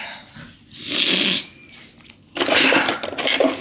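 A short breathy laugh about a second in, then rustling and clicking as cables, chargers and phones are pushed about in a cluttered drawer.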